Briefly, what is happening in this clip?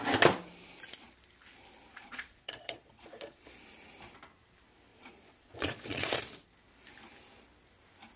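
Metallic clinks and scrapes as a Craftsman 109 lathe's three-jaw chuck is turned by hand, cutting a thread with a tap held in the tailstock chuck.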